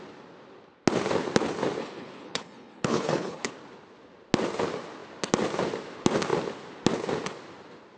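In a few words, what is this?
fireworks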